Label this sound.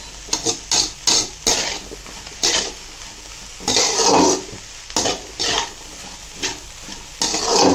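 stir-frying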